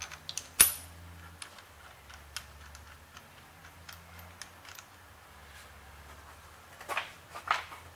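Steel hold-down clamp, washer and nut being set on a milling machine table: scattered metallic clinks and taps, one sharp clink about half a second in and a cluster of clicks near the end, over a faint low hum.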